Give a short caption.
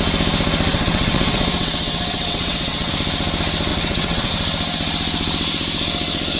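Engine-driven sawbench circular saw running steadily while its blade rips a coconut-palm log lengthwise into boards: the engine's even hum under the hiss of the blade cutting the wood.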